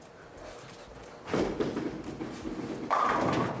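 A six-pound bowling ball rolling down a wooden lane, starting about one and a half seconds in, then bowling pins clattering about three seconds in.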